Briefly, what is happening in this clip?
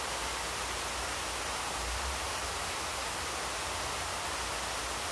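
Artificial waterfall, a sheet of water falling from a wall-top ledge into a pool, with a fountain jet splashing beside it: a steady, unbroken rush of falling and splashing water.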